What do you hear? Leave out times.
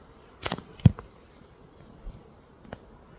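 A songbird singing.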